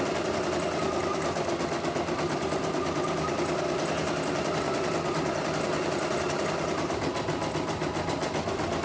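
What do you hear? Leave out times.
CNY E900 portable computerized embroidery machine stitching a design, its needle running up and down in a rapid, even clatter under a faint motor whine.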